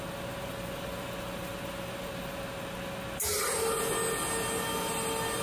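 Steady hum of machinery in a cleanroom test bay. About three seconds in, a sudden loud rush of noise starts, then settles into a louder, steady hiss with a hum.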